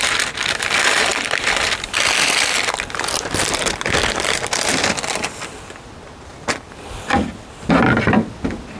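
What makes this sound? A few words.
baking paper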